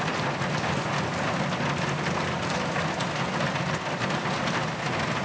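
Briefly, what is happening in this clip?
Steady rain falling and splashing, an even dense hiss with no breaks.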